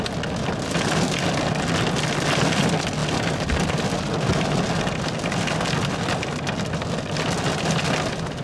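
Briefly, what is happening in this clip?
Heavy thunderstorm rain drumming steadily on a car's roof and windows, heard from inside the car. A low steady hum runs underneath.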